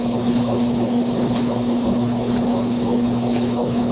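A clock ticking faintly about once a second over a steady low hum.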